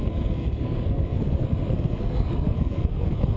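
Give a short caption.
Wind rushing over an action camera's microphone on a paraglider in flight.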